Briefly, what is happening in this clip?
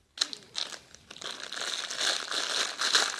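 Clear plastic bag crinkling irregularly as hands work a soft soccer-ball squishy toy inside it.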